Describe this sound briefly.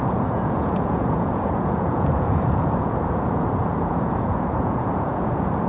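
Outdoor ambience: a steady rush of background noise, with small birds chirping high and quick, in runs of chirps through the whole stretch.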